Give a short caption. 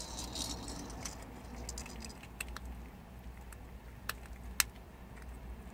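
Prairie dogs chewing dried chickpeas: faint.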